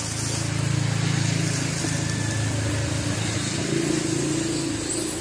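Low, steady engine rumble that swells about half a second in and then holds level.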